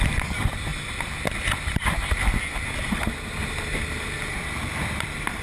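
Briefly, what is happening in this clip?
Motorboat under way at speed: a steady low rumble of engine, wind and water.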